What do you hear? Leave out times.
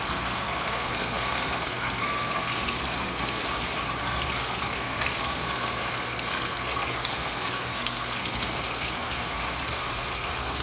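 Steady rain falling.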